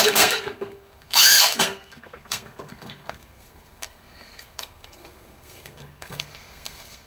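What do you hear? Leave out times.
Old corded electric hand drill boring out a hole in a metal bracket held in a drill-press vise.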